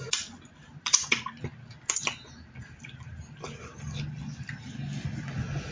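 A person eating fufu with slimy okro and ogbono soup by hand: wet chewing, smacking and squishing. There are a few sharp wet smacks in the first two and a half seconds, then softer chewing.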